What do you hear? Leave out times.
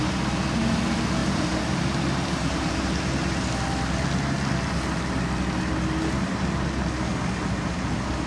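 Diesel engine of a Komatsu hydraulic excavator running steadily.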